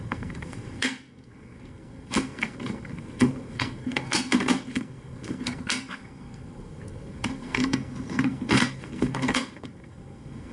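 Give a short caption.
Irregular plastic clicks and knocks from a Black+Decker cordless drill and its slide-in battery pack being handled, with the pack's release latches being pressed. The clicks come in quick clusters.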